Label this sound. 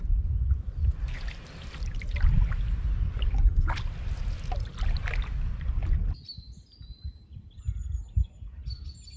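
canoe paddling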